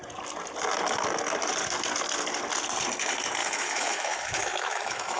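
Soapy drain water from an LG front-load washer gushing out of the drain hose and splashing into a plastic tub: the washer's drain pump emptying the wash water. The splashing starts about half a second in, with many small clattering splashes, and tails off near the end.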